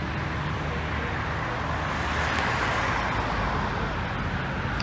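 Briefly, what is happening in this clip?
Road traffic.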